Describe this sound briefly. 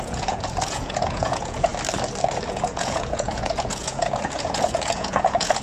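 Many shod horses walking on stone paving, their hoofbeats clip-clopping and overlapping in a dense, irregular patter.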